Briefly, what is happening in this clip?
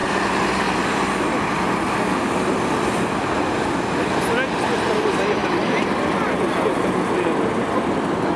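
A column of KrAZ army trucks driving past, one towing an artillery gun, with a steady din of diesel engines and tyres on the road. Voices can be heard under it.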